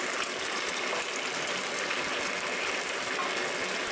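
Tomatoes and cream sizzling steadily in a frying pan, with a few light clicks of a spatula against the pan.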